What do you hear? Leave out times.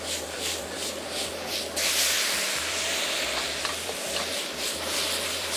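Onions and peppers sizzling in a wok over a propane burner.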